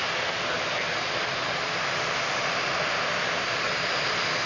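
Jet engines of a McDonnell Douglas MD-11 trijet climbing out after takeoff: a steady, loud, unbroken jet noise.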